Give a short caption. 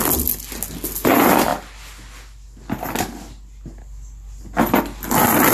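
Handling noise as a leather handbag is turned and moved about on its cardboard box.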